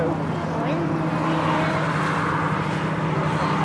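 Steady motor-traffic noise from a dual carriageway with a low, even engine hum, and people's voices at times over it.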